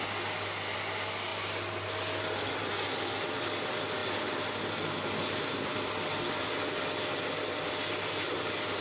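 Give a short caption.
Canister vacuum cleaner running steadily with its nozzle worked over a Newfoundland dog's thick coat.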